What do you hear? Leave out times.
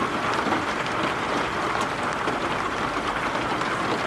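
Steady rain, an even hiss with a few faint ticks scattered through it.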